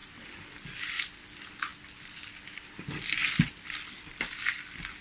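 Hands mixing ground meat (pork, beef and chicken mince with egg, spices and chopped herbs) in a bowl: faint, irregular wet squishing, the loudest squish about three and a half seconds in.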